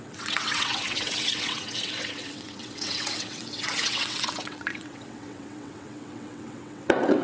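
Thin coconut milk poured into a clay pot over cut raw fish pieces, in two splashing pours of about two seconds each. A single sharp knock comes about six and a half seconds in.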